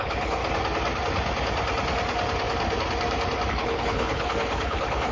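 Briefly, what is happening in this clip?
Kubota RT140 walk-behind tractor's single-cylinder diesel engine running steadily with a knocking chug under load as it pulls a plough through dry soil.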